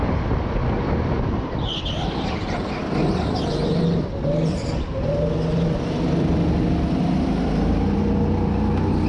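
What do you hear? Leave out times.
Go-kart engine heard from onboard, running hard, its pitch rising and falling again and again as the kart accelerates and slows through the corners.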